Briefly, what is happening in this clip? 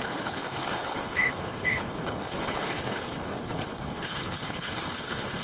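Hand digger and hands scraping and rustling through loose soil, dry grass and leaves, in several short bursts.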